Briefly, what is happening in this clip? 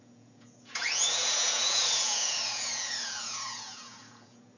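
Electric miter saw starting abruptly and cutting a wooden fence board.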